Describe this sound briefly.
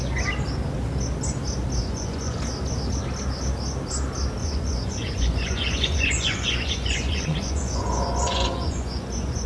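Crickets chirping in a steady run of rapid, even pulses.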